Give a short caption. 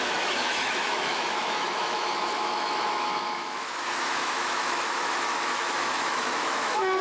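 Passenger train coaches rolling past at speed with steady wheel clatter.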